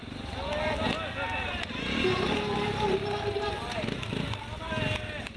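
Trials motorcycle engine idling with a steady low, rapid pulse, under a voice talking loudly.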